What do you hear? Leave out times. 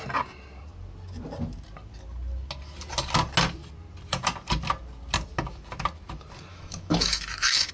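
Hand work on a monitor's sheet-metal chassis and circuit board: scattered clicks and knocks of the board and a screwdriver against the metal frame, with a few short rattling clatters of small metal screws being handled on the desk.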